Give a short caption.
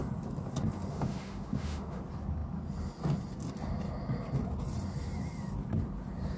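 Kittens eating dry cat food: scattered sharp clicks and knocks.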